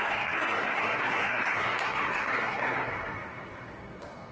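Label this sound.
applause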